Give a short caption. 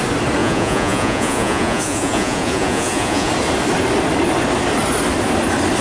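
Double-stack container well cars of a freight train rolling past on a curve: a steady rumble of steel wheels on rail, with high-pitched wheel squeal coming and going.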